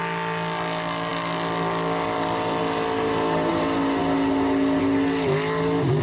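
Mud truck engine held at a steady high pitch at full throttle for about six seconds as the truck runs through the mud pit, then the revs dip and swing up and down near the end.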